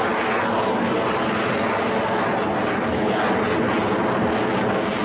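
F-22 Raptor's twin Pratt & Whitney F119 turbofans, a loud, steady jet roar as the fighter flies a hard turn overhead.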